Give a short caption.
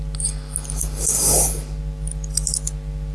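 Computer keyboard keys clicking as a terminal command is typed.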